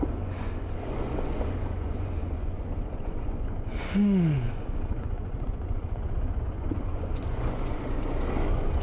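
KTM 390 Adventure's single-cylinder engine running at low speed over a rough dirt track, with a deep steady rumble of engine and wind on the microphone. About halfway through, one short vocal sound falls in pitch.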